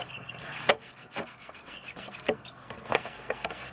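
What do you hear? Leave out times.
A cloth wetted with methylated spirits rubbed back and forth over a plastic pocket bike body shell, a scratchy rubbing hiss broken by frequent sharp clicks and taps.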